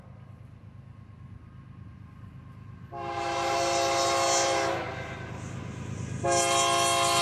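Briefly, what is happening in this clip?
Grade-crossing bell ringing rapidly while an approaching diesel freight locomotive sounds its multi-note air horn in the crossing signal: two long blasts, a short one and a long one.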